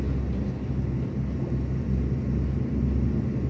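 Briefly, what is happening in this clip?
Steady low outdoor rumble.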